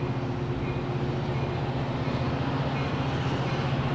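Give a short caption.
Diesel locomotive of a Coaster commuter train approaching slowly, its engine hum growing steadily louder as it nears. A grade-crossing bell dings rapidly alongside.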